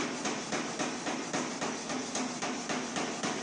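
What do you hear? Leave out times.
100 lb Reiter air power hammer striking a red-hot 1045 steel bar held in tongs, a rapid steady run of heavy blows with a few short pauses.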